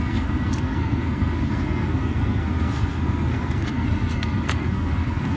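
Steady low rumble of a car idling, heard from inside the cabin, with a few faint light clicks from a cardboard food box being handled.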